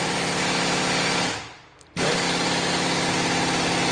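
A motor-driven tool running loudly and steadily. It winds down about one and a half seconds in, stops for about half a second, then starts again sharply.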